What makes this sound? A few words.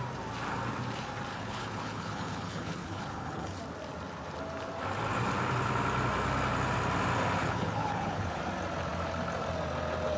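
forklift engine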